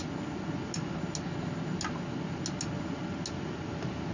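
A computer mouse clicking lightly, about eight irregularly spaced clicks over faint room hum, as marks are drawn on an image on screen.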